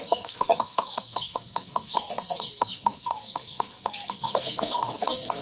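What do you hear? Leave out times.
A flock of free-range village chickens clucking and calling on and off.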